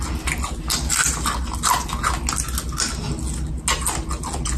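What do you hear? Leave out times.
Close-miked chewing of crispy fried fish and its crunchy fins.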